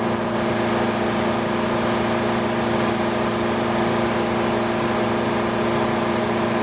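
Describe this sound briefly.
Old circular sawmill running between cuts: its power unit runs steadily, turning the big circular saw blade free through flat belts and pulleys.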